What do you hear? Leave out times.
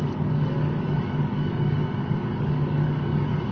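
Steady hum inside a passenger jet's cabin on the ground, a constant low drone with a few thin, steady whining tones above it.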